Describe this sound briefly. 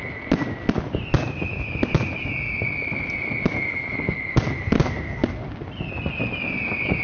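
Fireworks display with aerial shells bursting in many sharp bangs and booms, over a steady crackling rumble.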